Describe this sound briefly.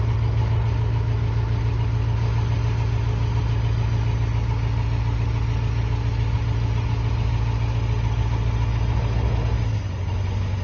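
1978 Caterpillar 613B motor scraper's diesel engine running steadily near idle.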